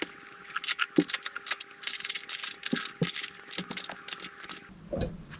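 Rapid light metallic clicks and ticks as a steel toolpost mount block is seated on a lathe cross slide and its M8 cap head screws are turned into the T-nuts with a hex key. There are a few dull knocks among them and a sharper click near the end.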